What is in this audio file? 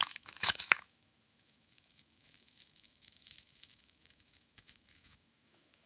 The sound of a body being teared apart and stabbed. This sound was recreated with a paprika.